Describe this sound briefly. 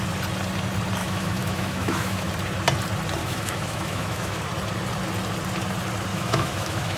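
Tomato and seafood sauce simmering and sizzling in a frying pan, stirred with a wooden spatula that knocks on the pan now and then.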